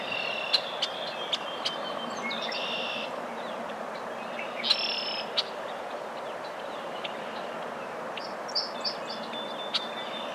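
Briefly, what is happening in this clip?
Small birds calling off and on.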